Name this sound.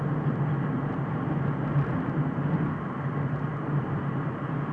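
car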